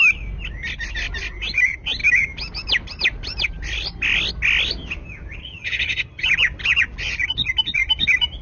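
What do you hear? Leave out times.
Chinese hwamei singing loudly: long, fast runs of rapid sliding notes.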